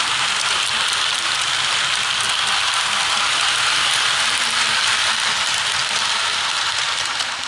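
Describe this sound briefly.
Model train running along the layout's track: a steady rattling hiss of wheels rolling on rails.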